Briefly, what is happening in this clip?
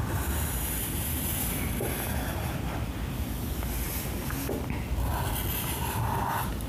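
Black Sharpie permanent marker inking lines on paper: faint, irregular scratchy strokes of the felt tip, with a few small ticks.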